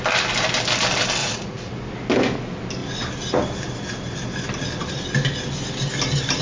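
Wire whisk stirring around a stainless steel saucepan of hot custard base, scraping and clicking against the metal, with two sharper knocks a second or so apart. The white chocolate is being whisked in to melt.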